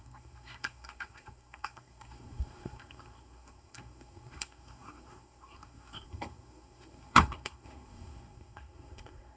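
Scattered small clicks and taps of a 6526 CIA chip being fitted and pressed into its socket on a Commodore 64C motherboard, with one loud knock about seven seconds in.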